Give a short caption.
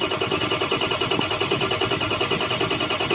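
2005 Ford 6.0 Power Stroke V8 diesel cranking on the starter without firing, in a steady, even rhythm.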